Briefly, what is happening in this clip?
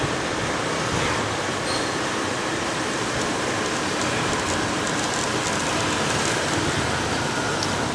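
Steady road noise from a motorbike riding through city street traffic: its engine and the rush of wind blend with other motorbikes passing close by.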